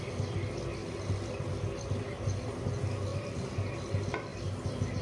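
A mini samosa frying in hot oil in a black kadhai, with a steady sizzle, while a slotted metal spatula turns it in the pan, giving a light tap about four seconds in.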